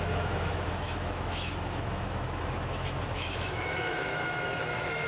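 M1A2 Abrams tank running, its gas-turbine engine giving a steady high whine over a low rumble. The rumble drops away about three and a half seconds in, and the whine slides a little lower near the end.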